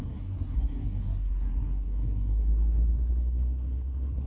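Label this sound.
car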